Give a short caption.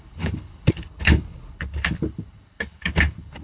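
Plastic LEGO Technic parts being handled and fitted together: a run of sharp clicks and knocks.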